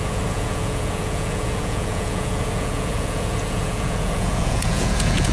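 Steady engine and road rumble heard inside the cab of a Vandura van driving slowly. A few sharp clicks come about four and a half seconds in.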